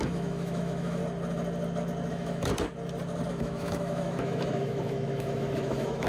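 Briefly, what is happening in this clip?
Plastic body panels on a Can-Am Renegade ATV being pulled and unclipped by hand, giving several sharp knocks and clacks, over a steady low hum.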